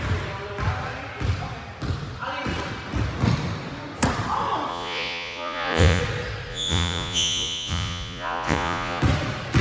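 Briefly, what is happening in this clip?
A basketball bouncing repeatedly on a hard floor, dribbled over and over in a free-throw shooting routine, many short thuds through the whole stretch.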